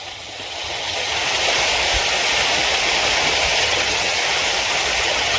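Steady rushing of a mountain stream flowing over rocks, swelling over the first second or so and then holding even.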